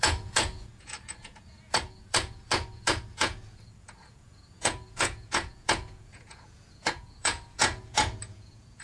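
Rubber mallet hammering the outer end of a CV axle in the wheel hub. The blows come in runs of three to five, about a third of a second apart, with short pauses and a few lighter taps between, and each blow has a short metallic ring. This is driving the axle shaft back through the hub, which goes a little further with each run of blows.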